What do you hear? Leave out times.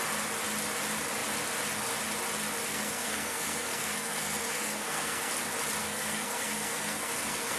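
Bicycle on an indoor turbo trainer: the rear tyre spinning against the trainer's roller as the rider pedals, making a steady whirring hum with a constant tone.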